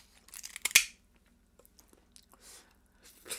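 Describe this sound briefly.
Close-up chewing and biting on spicy marinated raw blue crab, with crunches and wet clicks of mouth and shell. The sounds come in scattered short bursts.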